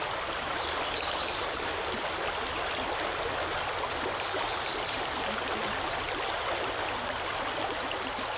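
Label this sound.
creek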